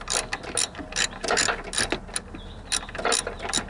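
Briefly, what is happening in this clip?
Socket ratchet clicking in quick runs as a bolt on the inverter water pump is turned.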